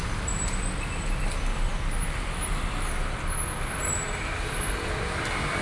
walking on the Road, Traffic Sound, To the east direction of travel
Sony PCM D50+ Soundman OKM II